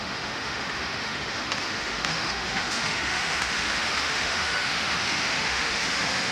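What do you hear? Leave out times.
Steady hiss of a rainy city street.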